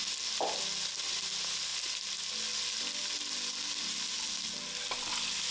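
Onion and garlic sizzling steadily as they fry in a pan of leftover goat-meat gravy, stirred now and then, with a short clink of the utensil on the pan about half a second in.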